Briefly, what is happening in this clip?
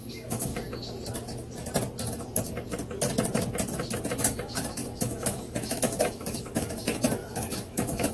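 Typing on a laptop keyboard: a quick, irregular run of key clicks.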